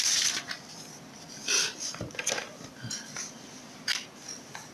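Paper textbook page being turned and smoothed down by hand: a few short dry paper rustles, with a sharper click near the end.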